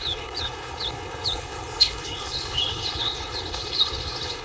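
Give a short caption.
Songbirds chirping, with short repeated chirps and a few quick trills, over a steady outdoor background hiss; a few sharp ticks stand out.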